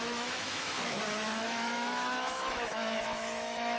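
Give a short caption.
Rally car engines revving hard, their pitch climbing and dropping again and again through gear changes as the cars drive past, over a steady hiss.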